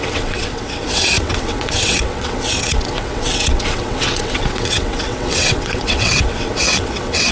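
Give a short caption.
Folding whittling knife paring thin slivers off a small wooden blank, shaping the stinger end.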